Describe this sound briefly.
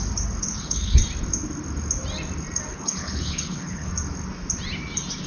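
Small songbirds chirping over and over in short, quick high notes.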